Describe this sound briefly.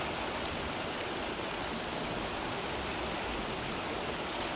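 Heavy rain pouring onto a tarmac road and pavement, a steady dense hiss.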